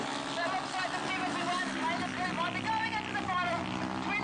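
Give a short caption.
Speedway solo motorcycles racing around a dirt oval, their engines rising and falling in pitch again and again as the riders open and shut the throttle through the bends and down the straights.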